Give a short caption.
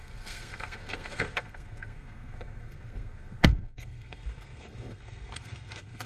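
Rustling and clicks of bags and keys.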